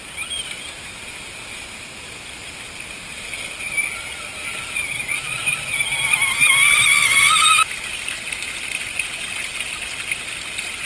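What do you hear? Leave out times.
Shallow creek burbling over stones close to the microphone.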